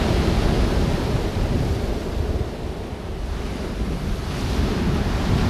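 Surf breaking and washing on a pebble beach, with wind buffeting the microphone; the wash eases about midway and builds again as the next wave comes in.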